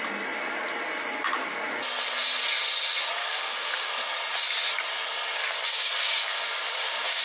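Hands and a small hand tool rubbing and pressing a self-adhesive waterproofing sheet membrane down: four short scratchy rubbing strokes, each under a second, after a single sharp tap about one and a half seconds in.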